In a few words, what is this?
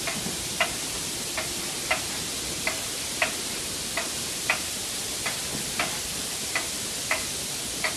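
ticking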